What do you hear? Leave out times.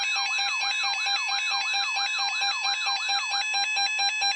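Reecom weather alert radio sounding its warning alarm.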